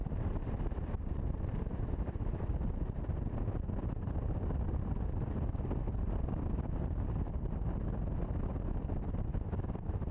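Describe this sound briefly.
Steady wind buffeting on the microphone of a camera mounted outside a moving truck, over the dense low rumble of the vehicle running on a gravel road.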